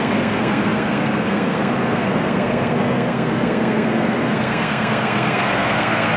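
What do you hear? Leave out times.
Heavy wrecker diesel engines running steadily under load while a tanker is pulled upright.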